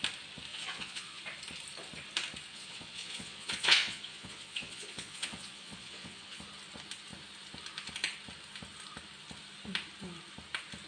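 Samosas deep-frying in hot oil: a steady sizzle with scattered crackles and pops, one louder pop about three and a half seconds in.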